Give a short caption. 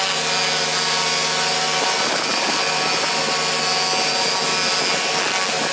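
Pressure washer running steadily while a rotary surface cleaner spins and sprays water over mahogany deck boards: a constant mechanical drone with a hiss of spray.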